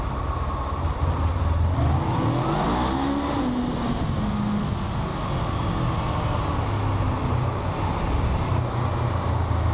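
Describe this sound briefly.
Honda CBR500R's two-cylinder 500 cc engine running steadily as the motorcycle rides along at low speed.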